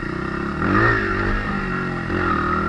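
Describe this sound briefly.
Honda CRF80F dirt bike's small single-cylinder four-stroke engine running under way, its pitch rising and falling as the throttle is opened and closed.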